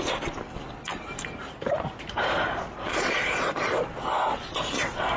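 Close-miked eating sounds: repeated breathy puffs of a person blowing on a hot piece of sheep's head to cool it, with wet mouth sounds, growing louder and more frequent from about halfway through.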